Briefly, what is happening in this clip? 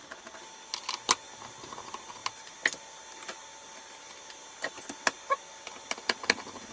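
Plastic laptop keyboard being pried up and worked loose from an HP laptop's top case: irregular sharp clicks, snaps and key rattles, a few louder taps among them.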